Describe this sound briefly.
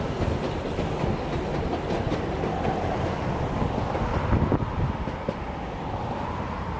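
Rx-class 4-6-0 steam locomotive and its carriages passing close by on the rails, a steady rumble with clicking wheels.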